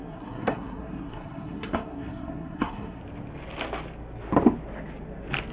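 Scissors snipping through the foam and plastic wrap on an office chair base, a sharp snip every second or so. A fuller knock a little after halfway, the loudest sound.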